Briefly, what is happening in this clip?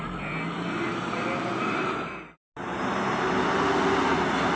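JCB backhoe loader's diesel engine running under load, its pitch rising and falling as the hydraulics work.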